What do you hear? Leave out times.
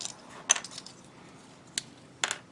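Small plastic parts of a Bandai G-Frame figure clicking and snapping as the legs and armor are pulled apart and handled. A few sharp clicks are spread through.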